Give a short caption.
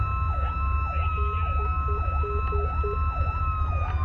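Fire engine sirens heard from inside the cab.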